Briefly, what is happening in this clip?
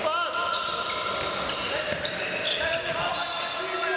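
Indoor handball play: the ball bouncing on the court floor, with many short squeaks and scattered thuds from play, and players' voices calling out, all echoing in a large sports hall.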